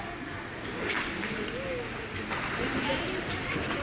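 Ice hockey rink sound: a steady hiss of skates on ice, a couple of sharp knocks of sticks and puck about a second in, and faint voices of spectators in the background.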